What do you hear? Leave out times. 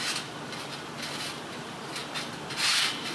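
Bodies and shoes scuffing and rubbing on a trampoline mat in several short bursts.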